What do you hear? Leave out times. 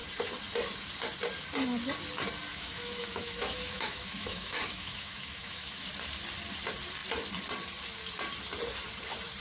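Parboiled chicken pieces and minced garlic sizzling in oil in a stainless steel wok, with a metal spatula repeatedly scraping and clicking against the pan as they are stirred.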